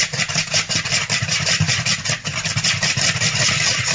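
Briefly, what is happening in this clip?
Wire balloon whisk beating wet brownie batter in a plastic mixing bowl: quick, even scraping strokes.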